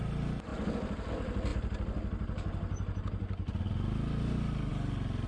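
Bajaj Pulsar motorcycle's single-cylinder engine running as it is ridden slowly, heard from the saddle. The sound drops briefly about half a second in, and the engine note changes about three and a half seconds in as the bike takes a bend.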